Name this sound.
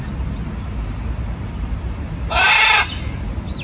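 macaw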